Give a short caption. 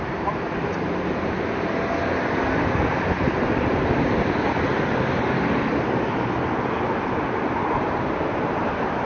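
Steady traffic and vehicle engine noise, an even rumble with no distinct events.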